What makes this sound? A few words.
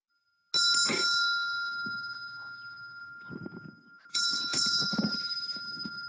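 hand bell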